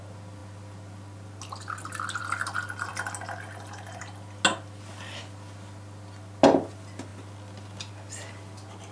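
Clear spirit poured from a glass bottle into a small stemmed glass, a fluttering pour of about two seconds. A sharp clink follows about four and a half seconds in, and a louder knock on the counter about six and a half seconds in.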